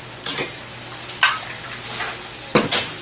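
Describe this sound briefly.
Metal bowls and small soup pots clinking and knocking as they are handled and set on a metal serving tray. A steady hiss runs underneath.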